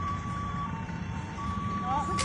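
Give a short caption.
Parade vehicles driving past with a steady engine and road rumble.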